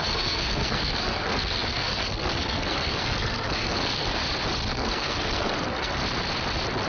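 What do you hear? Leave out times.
Loud, steady wind rush on the microphone of a camera mounted on a moving kite buggy, mixed with the rumble of its wheels rolling over the beach, with a constant high hiss on top.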